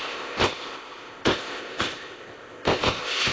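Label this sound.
fireworks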